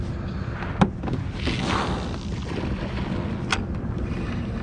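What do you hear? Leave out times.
Pedal kayak moving through calm water: a steady low rush of water and wind.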